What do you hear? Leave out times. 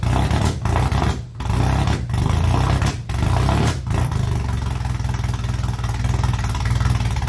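1968 Datsun Roadster's four-cylinder engine running cold through a straight-pipe exhaust with no muffler.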